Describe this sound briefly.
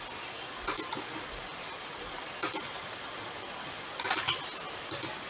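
Sharp clicks at a computer, most likely the mouse.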